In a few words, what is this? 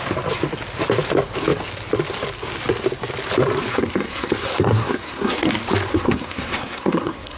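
footsteps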